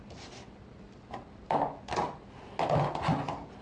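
Craft supplies being handled on a cutting mat: quiet at first, then a sharp knock a little before two seconds in, followed about a second later by a further short stretch of handling noise.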